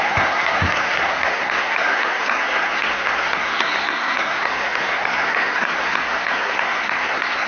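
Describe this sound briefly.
Audience applauding.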